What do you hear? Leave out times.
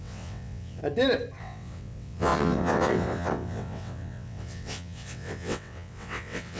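Scattered knocks and clanks of metal parts being handled.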